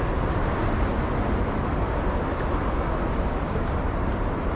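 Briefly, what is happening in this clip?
Steady rushing noise of coastal wind and surf, heaviest in the low rumble.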